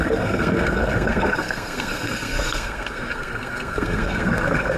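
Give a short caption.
Scuba diver breathing through a regulator underwater.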